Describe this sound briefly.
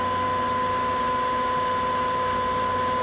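Star SV-32 CNC Swiss-type lathe running: a steady machine hum with a constant high whine.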